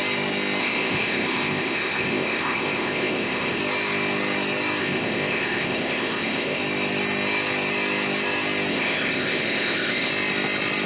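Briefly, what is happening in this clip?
Polishing motor running steadily with a droning whine, spinning a red buffing wheel against a plastic headlight lens to polish it clear.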